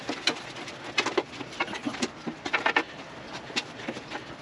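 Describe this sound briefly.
Irregular knocks, clicks and scraping of hand work on a motorcycle's steel frame and fuel tank as the tank is worked loose.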